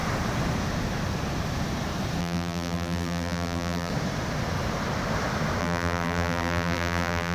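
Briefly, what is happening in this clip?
Ocean surf breaking on a beach: a continuous rush of waves with a low rumble underneath.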